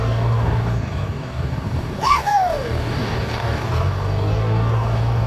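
Tractor engine running steadily at idle with a low hum, as the sound of the mini tractor. About two seconds in, a short voice-like sound rises and then falls in pitch.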